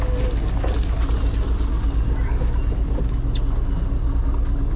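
Fishing boat's engine running steadily, a low even drone, with a few light clicks over it.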